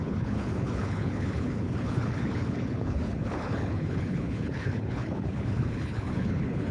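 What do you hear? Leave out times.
Container freight wagons rolling past close by.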